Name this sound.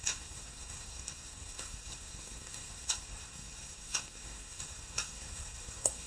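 knitting needles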